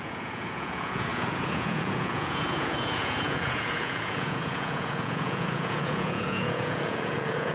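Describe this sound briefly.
Street traffic.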